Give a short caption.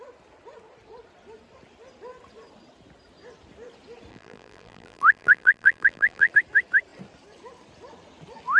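A person whistling to call dogs back.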